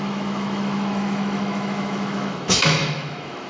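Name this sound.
CNC router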